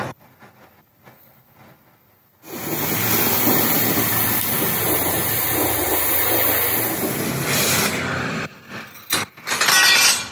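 Oxy-fuel cutting torch hissing steadily as its jet cuts through steel plate, starting a few seconds in and stopping about two seconds before the end. A few sharp metallic knocks follow as the cut steel plate is handled.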